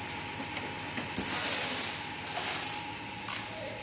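Workshop machinery in an aluminium factory running with a steady hum. About one and a half seconds in there is a knock, followed by two bursts of loud hiss, the second near the three-second mark.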